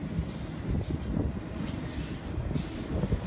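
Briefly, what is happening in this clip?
Double-stack intermodal freight cars rolling past close by: a steady heavy rumble and clatter of steel wheels on rail, with short high-pitched wheel squeals now and then.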